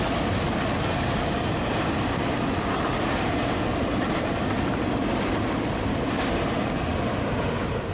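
Intermodal freight cars rolling on the rails as the tail of a CSX train passes, a steady rumble of wheel and rail noise that cuts off abruptly near the end.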